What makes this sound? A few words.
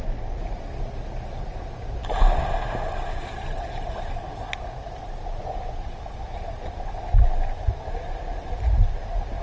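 water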